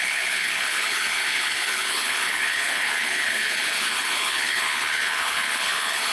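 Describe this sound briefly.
Corded angle grinder running and cutting into a wooden board.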